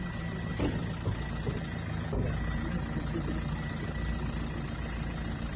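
Steady low engine-like rumble, with one sharp knock about two and a half seconds in.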